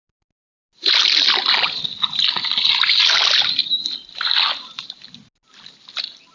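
Shallow muddy paddy water splashing and sloshing as a plastic basket is pushed through it by hand. It starts suddenly about a second in, comes in several surges for about four seconds, then thins to a few faint splashes.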